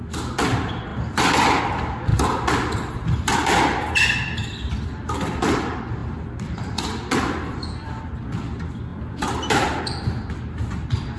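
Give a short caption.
Squash rally.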